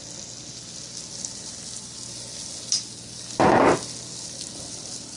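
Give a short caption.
Waffle batter sizzling with a faint hiss as it is poured onto the hot plates of a waffle maker.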